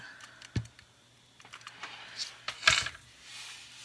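A few sharp taps and clicks of a hot glue gun and wooden popsicle sticks being handled and set down on a tabletop, three clear ones with the loudest about two and a half seconds in.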